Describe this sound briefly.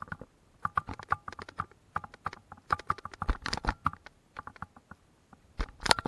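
Footsteps on a boardwalk of loose wooden planks.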